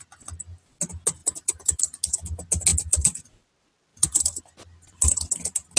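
Typing on a computer keyboard: quick runs of keystrokes broken by short pauses, with one sharper key strike about five seconds in.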